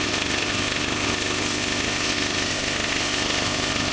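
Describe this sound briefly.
A 70mm film projector running.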